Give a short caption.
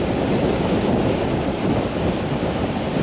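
Steady road rumble and wind noise of a car driving along.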